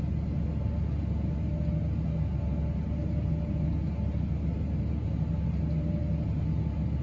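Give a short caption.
Steady engine drone of the tractor pulling a grain cart, heard from inside its cab, with a combine working alongside.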